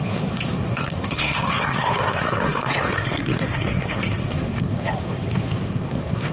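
Tea poured from a soot-blackened camp pot into enamel mugs, the stream splashing into the liquid. One sharp click stands out about three seconds in.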